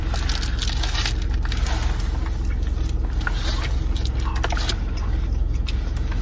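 A man biting into and chewing a burger, with its paper wrapper crinkling in his hands, over a steady low hum.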